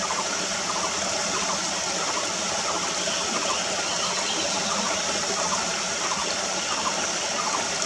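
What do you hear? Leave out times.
Shallow stream running over stones: a steady rush of water.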